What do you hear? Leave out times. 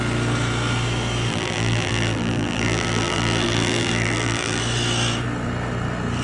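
A router in a router table runs with a steady high tone as half-inch plywood is fed past its bit, cutting a tongue-and-groove joint.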